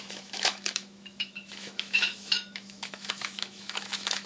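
Metal kit parts clinking and knocking as they are handled on a wooden workbench and rummaged from a cardboard box. Several clinks ring briefly; these are the steel wheelsets and the bagged journal boxes of a ride-on railroad truck kit.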